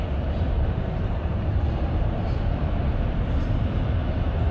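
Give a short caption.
Metro train running at the platform: a steady low rumble with a rushing noise over it.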